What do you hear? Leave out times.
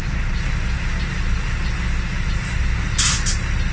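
City bus engine idling, a steady low rumble heard from inside the bus while it stands at a junction.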